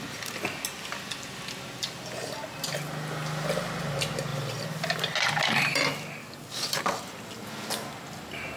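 Chopsticks, foam takeaway boxes and plastic bags being handled: scattered clicks and clatter, busiest about five to six seconds in, with another sharp click about seven seconds in.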